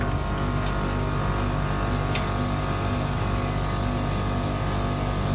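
Drain-cleaning machine running with a steady hum, its spinning cable working inside a cast-iron soil stack.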